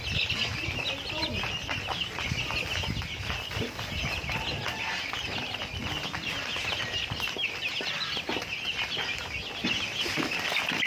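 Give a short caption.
Chickens clucking and chicks peeping steadily while they peck at feed.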